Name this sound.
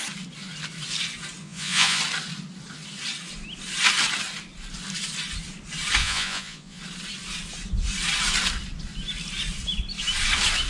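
scythe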